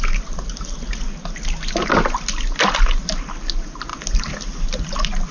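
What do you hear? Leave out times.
A dog paddling in water: scattered small splashes, drips and trickles.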